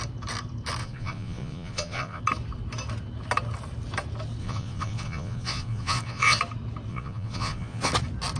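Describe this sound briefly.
Socket ratchet clicking in quick runs as it is swung back and forth, tightening the exhaust header-pipe flange nuts on a Honda CRF110F cylinder head.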